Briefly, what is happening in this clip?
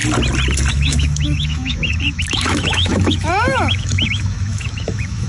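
Ducklings peeping: a steady run of short, high peeps.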